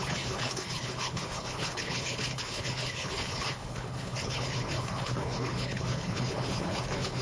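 Metal tongs scraping, clicking and stirring heads-on shrimp in a dark steel pan of butter sauce, in many irregular short scrapes, over a steady low hum.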